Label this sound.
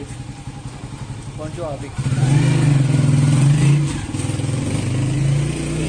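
vehicle engine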